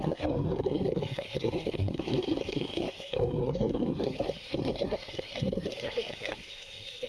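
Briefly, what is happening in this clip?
Underwater sound picked up through a camera's waterproof housing: water gurgling and swishing, with many irregular knocks and clicks, as a crowd of fish feeds on bread around the camera.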